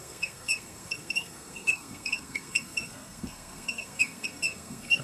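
Whiteboard marker squeaking against the board while words are written: a quick, irregular run of short, high-pitched chirps, several a second.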